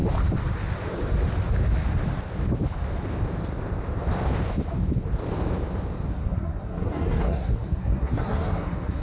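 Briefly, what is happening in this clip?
Strong wind buffeting the microphone over surf breaking and washing up a sand beach.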